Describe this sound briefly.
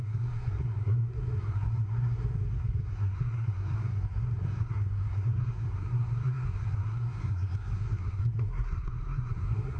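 Farm tractor's diesel engine running under load close to the microphone as its front loader pushes a heap of poultry litter, a heavy steady low rumble.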